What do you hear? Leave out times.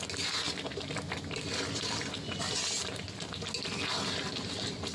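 A long metal spatula scrapes and knocks against a large iron kadai, stirring semolina into thick palm-pulp halwa, with a few sharper clanks along the way.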